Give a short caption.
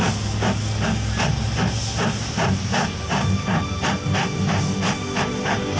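Steam locomotive chuffing steadily.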